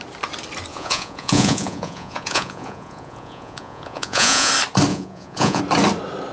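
Sharp clicks and knocks of small metal parts being handled, with one short burst of a small power tool's motor a little past halfway.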